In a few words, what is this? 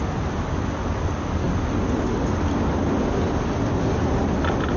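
insects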